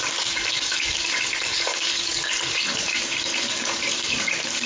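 Lamb shanks searing in hot oil in a stainless steel pot: a steady sizzle full of small crackling pops.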